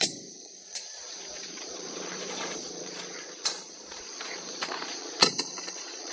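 Crickets chirring steadily in a high, thin drone, with a few sharp snaps and rustles of leaves as citrus fruit is pulled from the branches.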